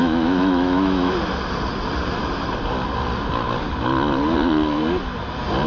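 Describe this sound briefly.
Kawasaki KX450F's single-cylinder four-stroke engine revving up and down under hard riding, its pitch rising and falling over and over as the rider works the throttle and gears.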